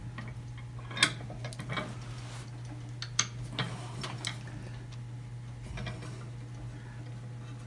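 Scattered light clicks and knocks of hands working the metal screw clamps on a glued-up wooden block, the sharpest about a second in, over a steady low hum.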